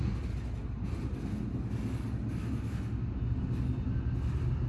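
Class 68 diesel-electric locomotives, Caterpillar V16-engined, running at a steady low drone as they move slowly along the line.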